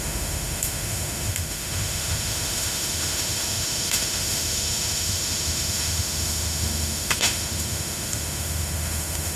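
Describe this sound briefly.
Insects buzzing steadily in a high, even band, over a few sharp clicks and knocks of camp gear being handled.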